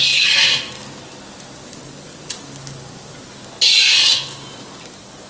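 Metal spoon scraping fried rice out of a metal wok and tipping it onto a plate: two short scrapes about three and a half seconds apart.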